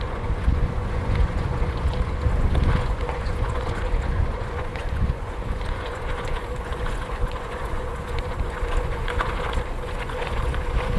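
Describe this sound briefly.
Bicycle tyres rolling over a gravel road: a steady low rumble scattered with small rattles and crunches, under wind rushing over the microphone.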